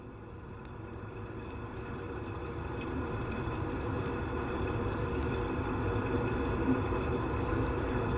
Recorded with Zoom H4N with external hydrophone. The clip consists of three clips with different hydrophone placement as below:
1. Hydrophone was placed below ground in the 3/4" black granite gap where water drains in the basin, around 2-3 inches below the water surface.
2. Hydrophone was placed at the same location, but just beneath the water surface.
3. Hydrophone was placed below ground, in the gap between the metal grate directly under the waterfall and the black granite tile.